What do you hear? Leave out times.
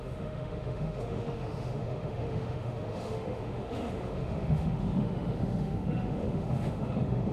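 Running noise of a Kawasaki Nippon Sharyo C751B metro train heard inside the car.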